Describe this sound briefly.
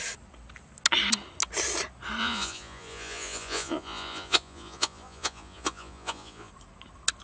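Close-up eating sounds: sharp crunching and snapping bites of green tamarind pods.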